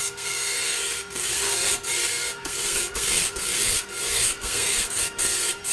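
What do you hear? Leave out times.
Wood lathe spinning a segmented bowl blank while a gouge cuts its face: a loud, steady hiss of wood being sheared, with the lathe's steady hum underneath.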